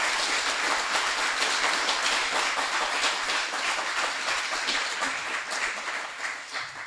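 Audience applauding at the end of a talk, many hands clapping together and dying away near the end.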